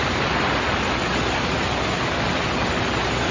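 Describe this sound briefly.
Cessna 172 light airplane in flight: a steady, unchanging rush of wind and engine noise.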